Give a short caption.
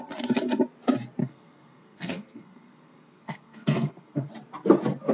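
Cardboard case packing being handled.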